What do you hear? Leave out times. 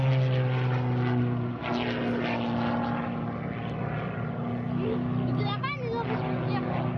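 Propeller engine of a single-engine aerobatic airplane droning overhead.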